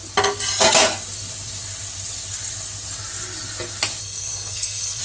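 Oil sizzling steadily as two rolls of atta-and-sattu dough shallow-fry in a kadhai on medium flame. A few sharp taps come about a second in, the loudest near one second, and one more near four seconds.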